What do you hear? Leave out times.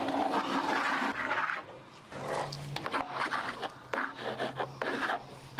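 Cloth or paper towel wiping and scrubbing a wooden kennel floor in repeated rubbing strokes, with a few light knocks between them.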